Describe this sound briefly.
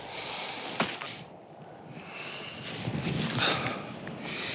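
A man breathing hard in heavy, breathy exhales, winded from climbing a steep snowy ridge.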